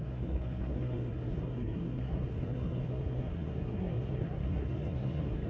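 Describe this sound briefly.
Steady engine drone and road rumble inside the cab of a Kenworth T680 semi truck cruising at road speed.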